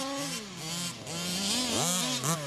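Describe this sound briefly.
Small two-stroke petrol engine of a 1/5-scale RC buggy revving.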